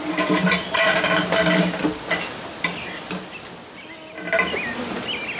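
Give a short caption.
Cant hook biting into and levering a big spruce log on a sawmill bed.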